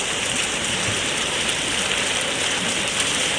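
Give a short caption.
Row of fountain jets shooting up and splashing down into a shallow water channel: a steady rush of falling, splashing water.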